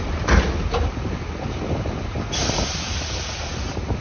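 Heavy equipment engine rumbling low under load, with a sharp knock about half a second in and a lighter one a moment later. A burst of compressed air hisses for about a second and a half before cutting off sharply, typical of a truck's air brake releasing.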